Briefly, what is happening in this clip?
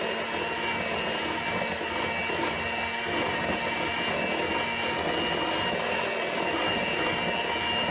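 Electric hand mixer switched on and running steadily, its motor whining as the beaters whip creamed butter and sugar with an egg in a glass bowl.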